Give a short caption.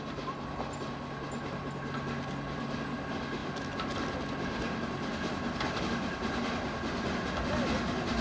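LNER A4 Pacific steam locomotive approaching with its train. The running noise of the engine and the coaches' wheels on the rails grows steadily louder as it nears.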